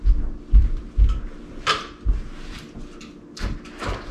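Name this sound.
footsteps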